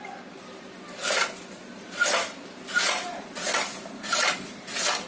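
Hand-lever vegetable cutter's high-carbon steel blade chopping down through three white radishes at once. There are six sharp chops, starting about a second in and coming roughly two-thirds of a second apart.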